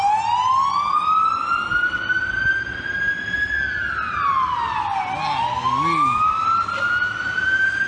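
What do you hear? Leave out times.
FDNY emergency vehicle sirens. First comes the loudest part, a fire truck siren with several tones sliding slowly down in pitch.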